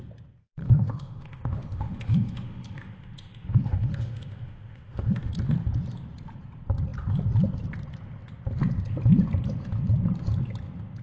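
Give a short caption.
Underwater water noise picked up by a camera in its housing on a deep-water fishing line.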